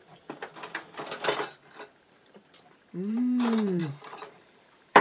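A fork clicking and scraping on a paper plate of chicken pot pie, then a long appreciative 'mmm' from the man eating it, rising and then falling in pitch. A voice starts up loudly near the end.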